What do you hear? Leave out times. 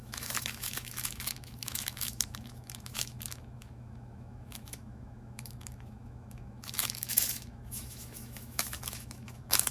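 Hands rummaging in a fabric amenity bag and handling a paper earplug packet.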